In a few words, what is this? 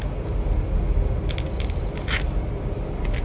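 wooden skewer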